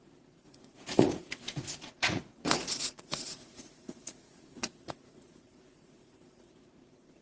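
A kitten getting down from a table onto a tile floor: a thump and a quick run of clicks and scrapes over about two seconds, then a few single light clicks of its paws on the tiles.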